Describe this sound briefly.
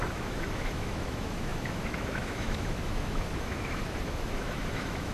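Water splashing and dripping lightly around a kayak as it is paddled on calm water, in short irregular bits over a steady low rumble.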